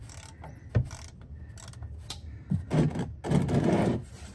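Hand ratchet clicking as its handle is swung back and forth, turning a cap-type oil filter wrench to unscrew the oil filter once it has broken loose. A few separate clicks come first, then a longer stretch of ratcheting in the second half.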